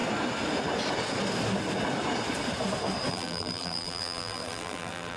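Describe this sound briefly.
Rhaetian Railway Allegra electric railcar and its red carriages passing close on a curve.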